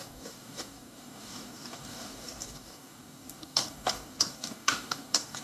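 Homemade fluffy slime being pressed and poked with fingers, giving soft sticky clicks and pops. They are faint and sparse at first, then a quick run of sharper ones starts about three and a half seconds in.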